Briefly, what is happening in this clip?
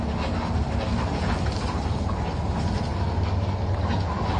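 Intercity bus engine and road noise heard from inside the cab while the bus drives along.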